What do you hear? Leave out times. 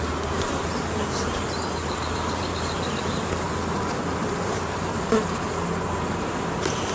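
Honeybees buzzing at a hive entrance as they fly in and out, a steady hum.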